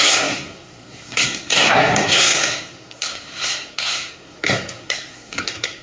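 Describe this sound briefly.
Cordless drill with a spiral auger bit boring a hole through a plaster ceiling panel.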